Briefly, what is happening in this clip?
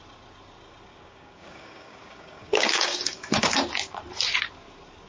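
Car tyre rolling over a small can packed with candies and crushing it.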